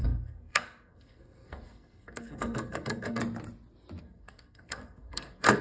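Clicks and rattles of a Kwikset Pizmo door knob's push-button lock and latch as the button is pressed and the knob is turned, testing that the lock engages. A dull knock at the start, then a run of sharp clicks, loudest near the end.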